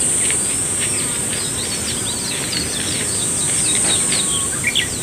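Small birds chirping and calling in many short, quick notes over a steady high-pitched insect drone and a low, even background rumble.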